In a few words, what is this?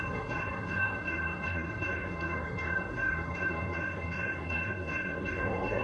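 crossing bell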